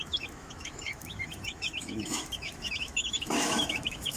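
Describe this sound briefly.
Aseel chicks peeping: a dense, continuous chatter of many short, high chirps.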